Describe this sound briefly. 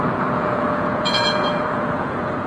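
A Sheffield Supertram tram running along the street tracks.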